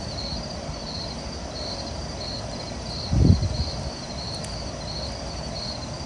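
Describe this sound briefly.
Crickets chirping steadily in an even, repeating rhythm, with faint crackles from a wood campfire.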